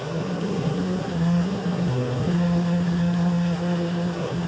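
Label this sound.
air conditioner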